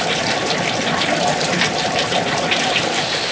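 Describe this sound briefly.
Steady rushing of water and machinery from a soybean grinder, with ground soy slurry pouring out into a steel pot.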